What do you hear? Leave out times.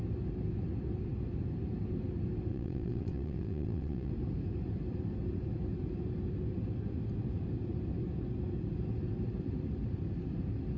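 Steady in-flight cabin noise of an Airbus A320-200 airliner: a constant low rumble of engines and airflow with a steady hum riding on top.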